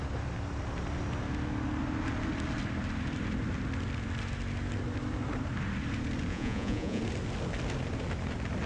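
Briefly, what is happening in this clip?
KTM 1090 Adventure R's parallel-twin engine running under way.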